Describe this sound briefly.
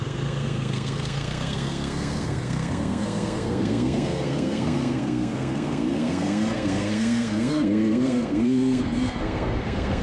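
KTM 300 XC-W two-stroke enduro bike's engine being ridden hard.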